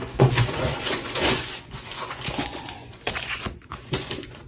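Clear plastic sleeve holding a scrapbook paper kit crinkling and rustling as it is handled and laid on the table, with a few sharp ticks about three seconds in.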